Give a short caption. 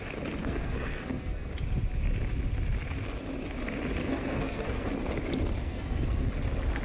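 Mountain bike rolling downhill on a gravel forest track: tyres crunching and crackling over loose stones, the bike rattling over bumps, and wind buffeting the action camera's microphone.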